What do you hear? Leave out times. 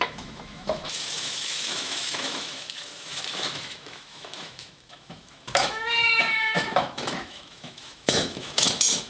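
A few clinks of a bowl and wok on a wooden chopping block.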